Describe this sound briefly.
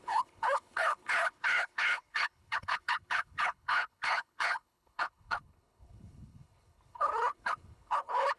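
Turkey yelping.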